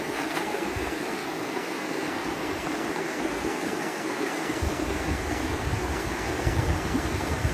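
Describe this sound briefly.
Shallow stream running over stones and pebbles, a steady rush and babble of water.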